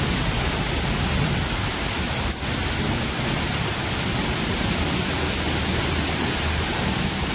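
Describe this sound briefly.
Heavy rain pouring down on a wet street, a steady hiss.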